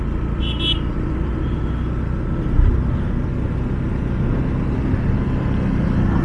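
Motorcycle riding at a steady cruising speed: a steady engine drone under road noise. A short high-pitched beep sounds about a second in.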